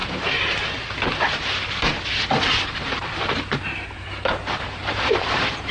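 Scattered footsteps and knocks of people moving about a room, with a sharp thump at the start and another about one and a half seconds in.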